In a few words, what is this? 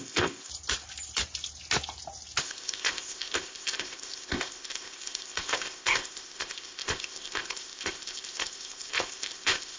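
knocking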